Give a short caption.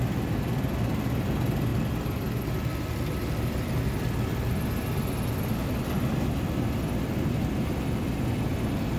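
Helicopter engine and rotor noise heard from inside the cabin in flight: a steady low drone with faint steady higher tones, unchanging throughout.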